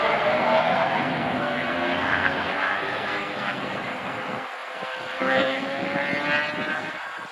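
A propeller aircraft's engine running steadily, its pitch slowly rising and its level easing off over the last few seconds.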